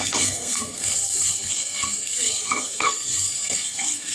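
Baby potatoes and sliced onions sizzling in a hot nonstick kadai while a wooden spatula stirs and scrapes through them, with a few short sharp knocks, the loudest about three seconds in.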